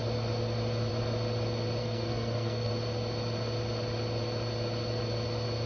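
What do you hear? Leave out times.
Vacuum cleaner running steadily: a low motor hum with a high whine on top.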